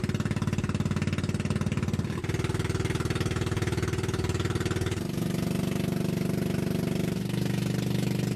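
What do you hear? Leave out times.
Engine of a motorized outrigger fishing boat running steadily under way.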